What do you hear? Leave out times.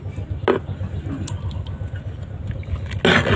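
Hand-held bristle brush scrubbing a soapy metal motorcycle pedal part over a bucket of water, in quick back-and-forth strokes with wet rubbing and dripping.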